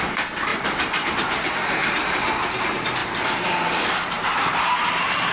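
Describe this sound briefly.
Electric garage door opener running as it raises the door: a steady mechanical run with a continuous light rattle and clicking.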